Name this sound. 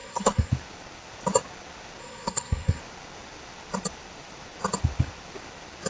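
mouse click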